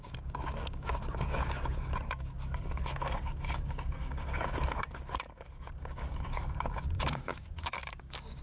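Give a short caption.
Action camera being handled and rubbed against clothing: irregular scraping, rustling and knocks on the microphone, over the steady low hum of a car engine running.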